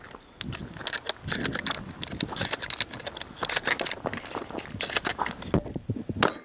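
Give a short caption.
A shot timer's start beep.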